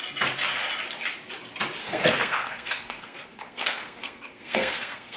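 Metal serving tongs lifting dressed Caesar salad from a wooden bowl into a small ceramic bowl: irregular rustling of wet lettuce leaves and scraping, with a few sharp clicks of the tongs, alongside chewing.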